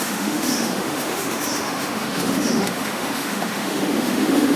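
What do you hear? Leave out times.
Shallow stream trickling steadily, with uneven splashing from dogs wading through the water.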